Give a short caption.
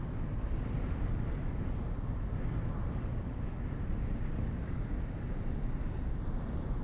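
Steady road noise inside a moving car: tyres on asphalt and the engine, an even noise heaviest at the low end with no breaks.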